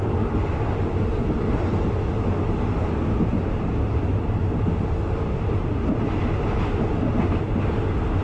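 Passenger train running along the track: a steady rumble and rattle from the carriages, with a few faint clicks about six and a half seconds in.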